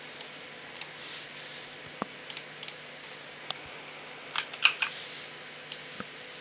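Scattered, irregular soft clicks of computer keys, with a quick cluster about four and a half seconds in that holds the loudest click, over faint room hiss.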